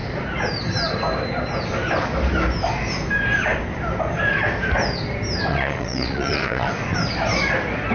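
Small birds chirping: short, high, falling notes repeating a few times a second.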